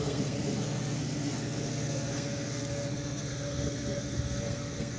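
CSX freight train rolling past: a steady low rumble of the cars on the rails, with the drone of a diesel locomotive's engine under it.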